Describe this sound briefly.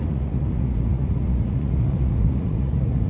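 Steady, low roar inside a jet airliner's cabin on landing approach: engine and airflow noise heard from a window seat.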